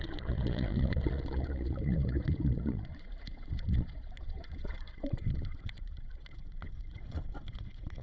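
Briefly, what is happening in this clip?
Muffled underwater gurgling and rushing water, as heard by a submerged camera, with a steady high tone underneath.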